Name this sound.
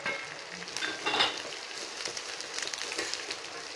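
frying food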